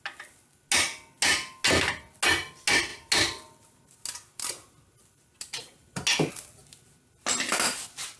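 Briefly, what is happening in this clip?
Hammer blows on a wrench fitted to a Brembo front caliper's mounting bolt, sharp metal-on-metal clanks in runs.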